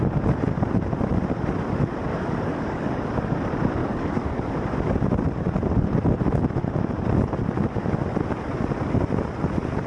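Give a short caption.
A vehicle in motion: steady wind rushing over the microphone mixed with road and engine noise, with no clear engine note standing out.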